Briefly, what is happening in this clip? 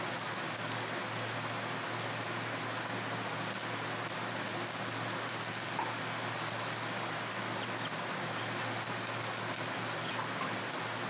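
Masala-coated brinjal (aubergine) slices shallow-frying in sesame oil on a dosa tawa: a steady sizzle with a few sharper crackles.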